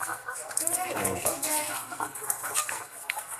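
A flock of caged ready-to-lay hens clucking softly, with scattered light clicks.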